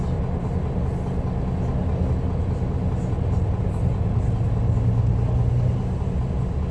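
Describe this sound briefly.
A MAN NL323F city bus's diesel engine running with a steady low rumble.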